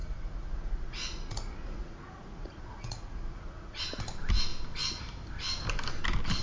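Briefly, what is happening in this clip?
Computer keyboard keys and mouse buttons clicking at an irregular pace, sometimes in quick clusters.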